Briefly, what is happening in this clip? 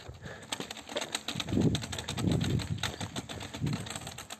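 Footsteps of a hiker in trail-running shoes walking on an asphalt road, heard as quick irregular clicks and scuffs.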